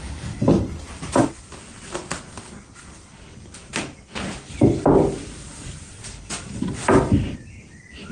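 A thin baklava dough sheet being unrolled off a long wooden rolling pin onto a wooden board: a handful of separate knocks and soft thumps, the loudest about four and a half seconds in.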